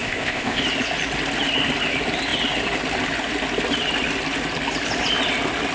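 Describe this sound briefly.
Shallow stream flowing and trickling steadily.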